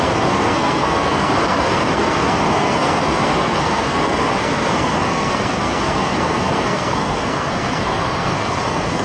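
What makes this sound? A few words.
river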